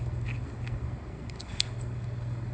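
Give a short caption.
Precision screwdriver turning the tiny screws of a Cheerson CX-10 nano quadcopter's plastic frame: faint runs of rapid small clicks and scrapes, the bit working in the screw heads, over a steady low hum.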